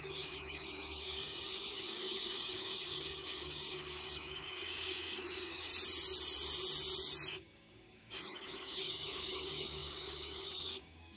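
Aerosol can of CRC electrical contact cleaner spraying in a long steady hiss into the brush housing of an electric hydraulic pump motor, flushing out oil. The spray stops briefly about seven seconds in, then hisses again until just before the end.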